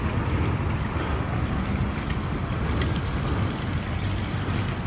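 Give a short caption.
Steady low outdoor rumble, like wind noise on the microphone, with faint high bird chirps.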